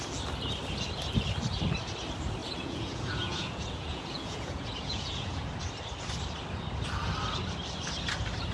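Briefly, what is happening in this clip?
Mixed aviary birds calling.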